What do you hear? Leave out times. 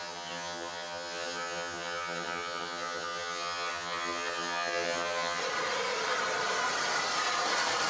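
Steam locomotive 35028 Clan Line, a rebuilt Southern Railway Merchant Navy class Pacific, running slowly into the station with a steady hiss. It grows louder as it comes alongside.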